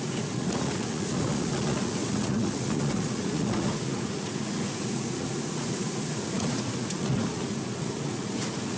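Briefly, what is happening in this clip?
Cabin noise inside a Toyota Prado driving along a rough dirt track: a steady low engine and road rumble with occasional knocks and rattles.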